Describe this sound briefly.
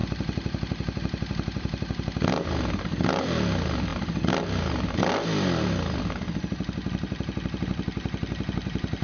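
Ducati Multistrada 1200's V-twin idling through a Termignoni slip-on exhaust with a LeoVince link pipe.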